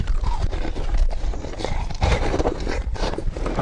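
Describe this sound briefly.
A person biting and chewing a syrup-soaked block of shaved ice.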